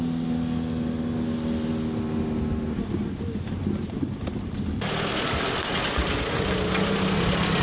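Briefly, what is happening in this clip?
A Veryca mini truck's engine running.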